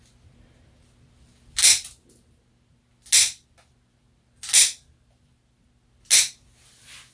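Four sharp snips from a dog-grooming cutting tool, spaced about a second and a half apart.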